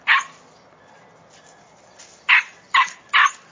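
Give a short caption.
A young podenco puppy yelping in rapid runs of short, high-pitched yips, several bouts with short pauses between, while hunting for a rabbit hidden in the brush.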